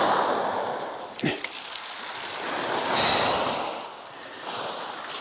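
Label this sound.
waves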